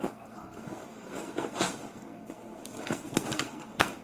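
Rustling and light knocks of items being handled and packed into a handbag, in short scattered bursts with a few clustered near the end.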